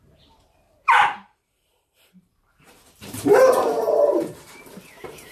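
Dog barking while playing with a balloon ball: one short sharp bark a little over half a second in, then a longer drawn-out bark about a second later that bends in pitch and lasts about a second.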